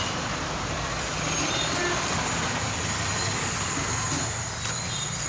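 Busy road traffic noise: a steady rumble of engines and passing vehicles.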